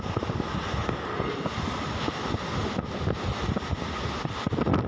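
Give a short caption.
A passenger train running at speed, heard from an open window of the coach.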